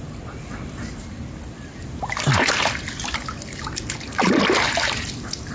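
Hands splashing and sloshing in shallow muddy pond water as a plant is dug out by its roots: two splashes about two seconds apart.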